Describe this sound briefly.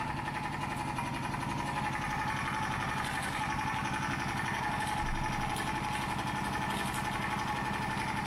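Wilesco D20 toy steam engine's single oscillating cylinder running at speed, a fast, even chuffing of exhaust steam with the rattle of the flywheel and mechanism.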